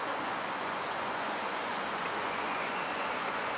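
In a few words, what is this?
cricket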